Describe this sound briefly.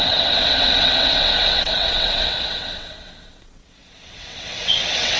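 Planetary 'space sound' audio for Neptune.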